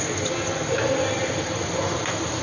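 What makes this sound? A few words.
frying spices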